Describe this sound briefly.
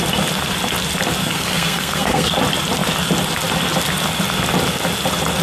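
Spicy skate stew bubbling at a steady boil in a stainless steel pot.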